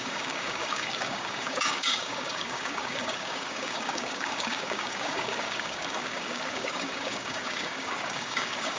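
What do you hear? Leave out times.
Shallow rocky stream running steadily.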